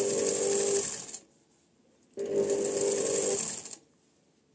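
Sewing machine stitching in two runs of about a second and a half each, with a short pause between, then stopping. It is sewing in half of an invisible zipper.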